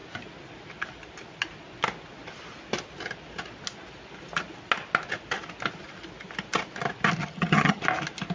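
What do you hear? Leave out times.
Thin plastic drink bottle crackling and crinkling as it is cut with a utility knife and squeezed by hand.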